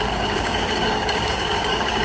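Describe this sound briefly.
775 DC motor running at steady speed, turning a homemade drive shaft through two universal joints made from pen parts. It makes an even, high-pitched motor whine.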